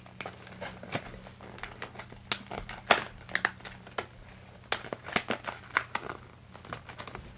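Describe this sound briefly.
Plastic lure packaging and a plastic shopping bag crinkling and crackling as they are handled, in sharp irregular clicks.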